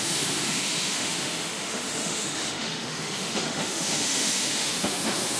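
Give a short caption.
Sydney Trains S-set double-deck electric train running past on the adjacent track, a steady noise of steel wheels on the rails.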